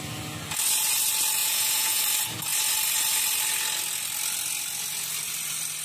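Wrench working on the blade-mounting bolts of a Shaktiman rotavator during a blade change: a steady mechanical noise that starts suddenly about half a second in, after a low hum.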